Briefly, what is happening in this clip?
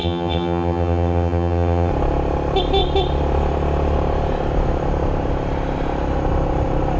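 Yamaha Sniper 155's single-cylinder engine running at a slow, steady cruise, with wind rushing over the helmet microphone.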